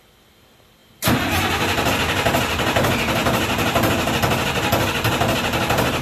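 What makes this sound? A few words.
tractor engine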